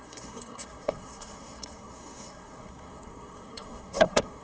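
Light, scattered clicks from a wooden wall clock case being handled, then two sharp knocks in quick succession near the end.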